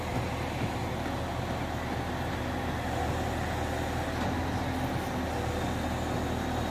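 Mobile crane's diesel engine running steadily under load while hoisting, a constant low hum that holds one pitch.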